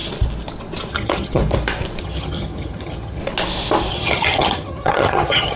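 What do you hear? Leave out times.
Cardboard smartwatch box being worked open by hand: the stiff outer sleeve slid off and the cover lifted away. Scattered sharp knocks and taps of card, with rustling and scraping between them.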